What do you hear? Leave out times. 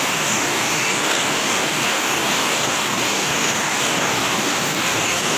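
Fast-flowing floodwater rushing through a flooded street, with heavy rain.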